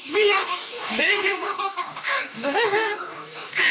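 A young child imitating a puppy with a few pitched yelping calls whose pitch swoops up and down.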